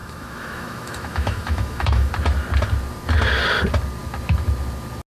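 Irregular clicks and taps of a computer keyboard and mouse over a faint steady hum, cutting off abruptly near the end.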